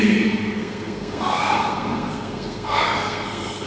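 Human vocal sounds: a short voiced sound, then two loud breaths about a second and a half apart.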